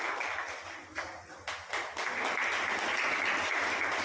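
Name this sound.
applause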